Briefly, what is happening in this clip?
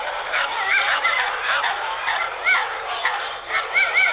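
Recorded dog yips, barks and wavering whines played from a dog-sounds app.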